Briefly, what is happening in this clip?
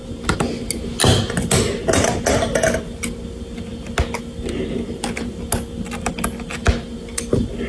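Small steel surgical instruments, a needle holder and forceps, clicking and scraping while a suture knot is tied in canvas.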